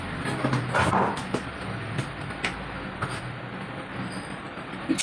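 Scattered knocks and clatters of small objects being handled on a desk, the loudest about a second in and another sharp one near the end.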